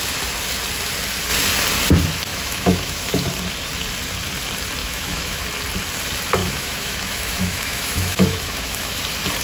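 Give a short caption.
Food sizzling in a frying pan.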